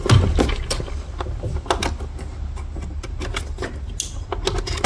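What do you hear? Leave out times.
Irregular plastic clicks and knocks from handling a Mercedes W204 front SAM control unit and its wiring-harness connectors as they are worked loose and fitted.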